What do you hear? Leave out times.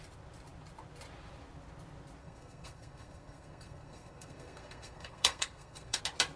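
Metal micro spatula scraping and clicking against a small plastic funnel and glass vial while working sticky powder through, over a steady low hum.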